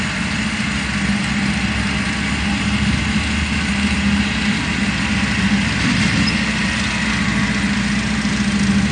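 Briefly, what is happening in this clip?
John Deere 4066R compact tractor's four-cylinder diesel engine running steadily under load as it pulls a 6-foot bush hog rotary cutter through tall grass, a constant low drone.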